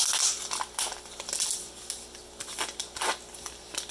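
Thin clear plastic bag crinkling and rustling as it is worked off a rigid plastic card top-loader, in a few short bursts, the loudest at the start.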